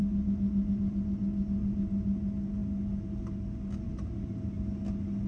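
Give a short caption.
Steady mechanical drone inside a moving vehicle: a strong low hum with a rumble beneath, pulsing slightly in loudness.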